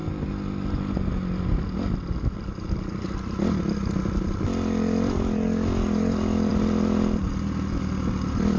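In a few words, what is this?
engine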